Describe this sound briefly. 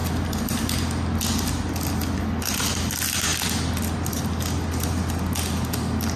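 Pokémon card booster pack being handled and torn open, its plastic sleeve and foil wrapper crinkling.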